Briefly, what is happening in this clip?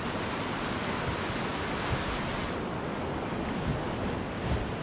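Steady rush of whitewater rapids on a mountain river.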